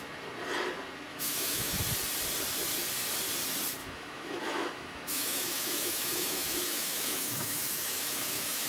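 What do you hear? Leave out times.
Compressed-air spray gun with a siphon-feed cup, hissing steadily as it sprays finish.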